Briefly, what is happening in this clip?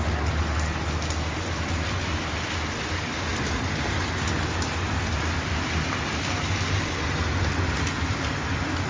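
Heavy rain pouring onto gravel, concrete and a waterlogged road: a steady, dense hiss of drops.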